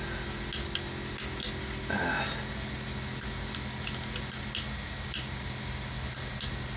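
Rotary encoder knob on a Prusa i3's LCD controller clicking as it is turned and pressed to scroll and select menu items: about a dozen sharp ticks at irregular intervals, several in close pairs, over a steady low hum.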